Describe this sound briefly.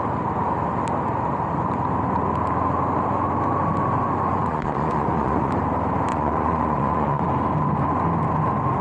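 Kawasaki KLE 250 motorcycle engine running under way, its note rising and falling a little, under loud, steady wind and road noise with a steady whine.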